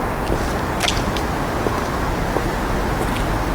Berlin: Vermessungspunkt Maybachufer / Bürknerstraße - Klangvermessung Kreuzkölln ::: 12.10.2011 ::: 02:31